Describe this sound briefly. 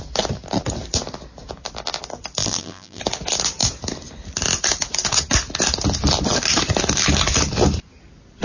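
Plastic wrap being torn and peeled off a plastic surprise capsule ball.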